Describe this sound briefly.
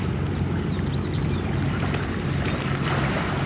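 Steady low drone of a ship's engine carried across the water, with wind noise and scattered faint high chirps.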